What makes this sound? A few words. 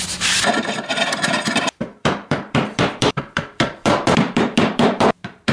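hand rubbing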